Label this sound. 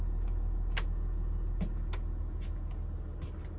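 truck engine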